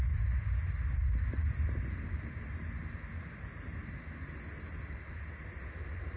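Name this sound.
cricket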